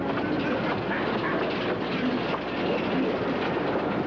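Subway train running, heard from inside the car: a steady, dense rattle and rumble.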